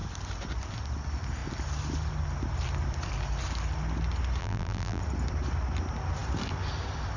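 Soft footsteps and rustling on a grass lawn, as scattered light clicks over a faint, steady low rumble.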